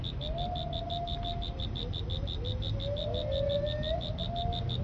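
Tropical forest ambience: a fast, even pulsing call high up, repeating about six times a second, with sliding whistle-like calls lower down, the lower calls coming more often in the second half.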